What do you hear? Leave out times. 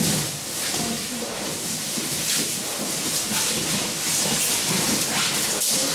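Indistinct chatter of children's and adults' voices with scuffing and light knocks of bodies and judogi on the tatami mats during a group crawling drill.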